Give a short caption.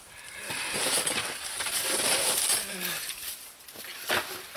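Wooden pallet boards being handled and shifted by hand, knocking and scraping against each other.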